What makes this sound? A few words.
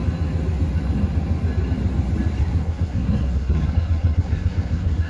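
passenger train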